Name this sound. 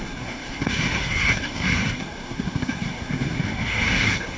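fishing reel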